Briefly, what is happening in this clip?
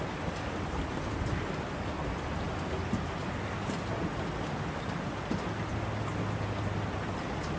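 Steady rain falling.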